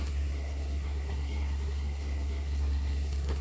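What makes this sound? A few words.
food packaging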